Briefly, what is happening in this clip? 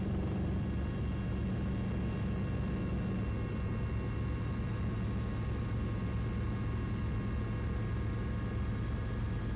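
Helicopter cabin noise on the approach to an offshore rig: a fast, steady rotor beat low down under a constant high engine whine, loud throughout.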